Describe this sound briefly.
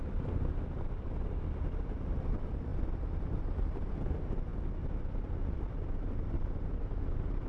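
Wind rushing over the microphone with the low, steady rumble of a Harley-Davidson Heritage Classic 114's Milwaukee-Eight V-twin underneath, while riding at a steady speed.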